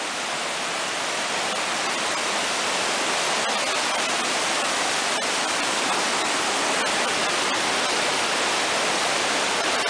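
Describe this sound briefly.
Fast mountain creek rushing through white-water rapids over rocks: a steady, even rush of water.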